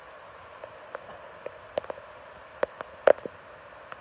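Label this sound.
floodwater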